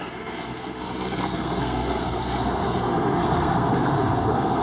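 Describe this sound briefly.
Mil Mi-8/17-family twin-turbine transport helicopter hovering low, with its rotor and turbines running.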